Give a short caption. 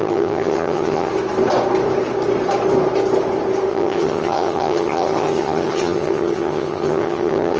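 Motorized No. 32 meat grinder, belt-driven by an electric motor, switching on and running with a steady hum while grinding cubed pork shoulder.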